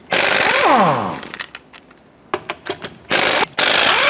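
Air impact wrench spinning lug nuts off a wheel with a 19 mm socket: a run of about a second, a few short blips, then another longer run near the end. Each run ends in a falling whine as the tool spins down.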